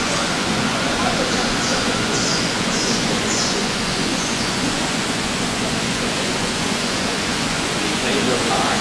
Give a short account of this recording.
equipment used: H4 Zoom Flash Recorder, Entering the biodome and walking toward the bat room